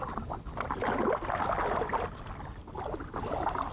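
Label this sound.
kayak paddle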